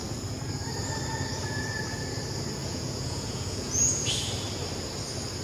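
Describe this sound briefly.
Steady high-pitched insect chorus, like crickets or cicadas.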